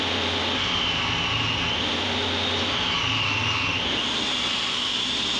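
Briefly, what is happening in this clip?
Belt grinder running with a coarse abrasive belt, grinding the profile of a small knife blank.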